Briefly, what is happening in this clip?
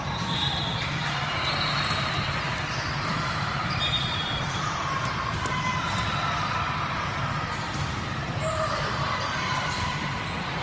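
Volleyballs being served, struck and bouncing in a large multi-court gym: sharp hits and knocks over a steady low hall rumble, with players' brief calls and short high squeaks scattered through.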